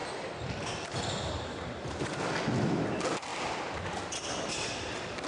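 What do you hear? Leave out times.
Squash rally: the ball smacks off rackets and the walls in a string of sharp knocks, while the players' shoes squeak on the wooden court floor.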